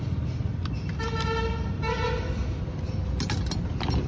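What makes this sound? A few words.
car horn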